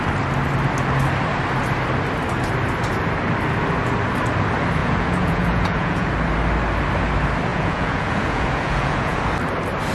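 Steady outdoor background noise with a low hum underneath and no distinct events.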